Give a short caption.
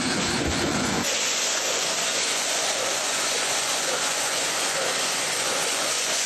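A vacuum nozzle sucking across a rubber car floor mat: steady suction noise.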